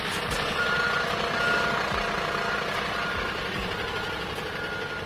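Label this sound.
reversing alarm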